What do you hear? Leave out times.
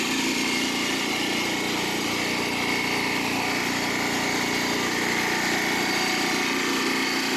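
A truck-mounted Lombardini 6,000-watt diesel generator running steadily just after being started.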